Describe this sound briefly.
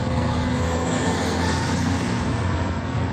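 Caterpillar 330D tracked excavator running, its six-cylinder diesel engine humming steadily while the hydraulic pumps whine, rising and falling in pitch as the boom and bucket are worked.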